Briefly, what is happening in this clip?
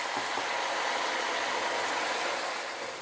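Cutlets and potato slices sizzling in hot oil in a pot.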